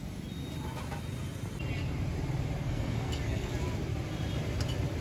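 Road traffic: a steady motor-vehicle rumble and street noise that grows louder about one and a half seconds in.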